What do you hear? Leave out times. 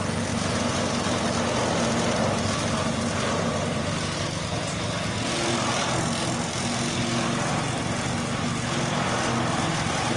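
Small stationary engine driving a forage chopper, running steadily under load while elephant-grass stalks are fed in and cut up.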